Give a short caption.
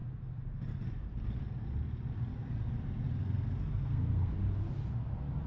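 Street traffic.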